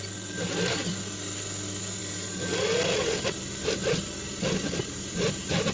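Industrial sewing machine running and stitching a binding strip onto the edge of a mesh trucker cap. A steady motor hum carries through, with short irregular surges as the fabric is fed under the needle.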